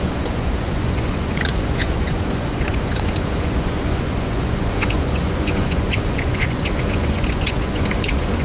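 Siamese cat crunching Dorito tortilla chips: irregular sharp crunches that begin about one and a half seconds in and come more often in the second half, over a steady background hiss.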